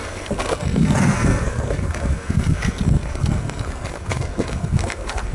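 Wind buffeting the microphone in gusts, with a run of short, sharp clicks in the second half.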